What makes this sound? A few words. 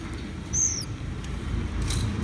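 nestling bird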